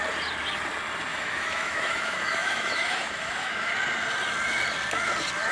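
Electric drive motor and gearbox of a radio-controlled Pegaso lorry model whining as it drives, the pitch wavering with speed. A single sharp click comes about five seconds in.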